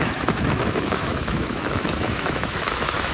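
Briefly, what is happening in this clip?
Steady rain falling on wet pavement, a constant hiss.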